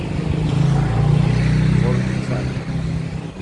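A motor vehicle's engine running close by, growing louder to a peak around the middle and then fading: a vehicle passing.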